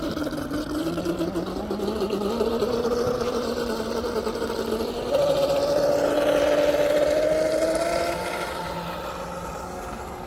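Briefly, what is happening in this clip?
Radio-controlled model's motor running, its pitch rising and falling with the throttle, broken by abrupt cuts.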